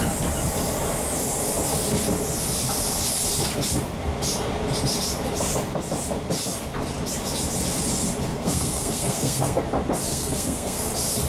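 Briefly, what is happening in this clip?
Southern Class 455 electric multiple unit running at speed, heard from inside the passenger saloon.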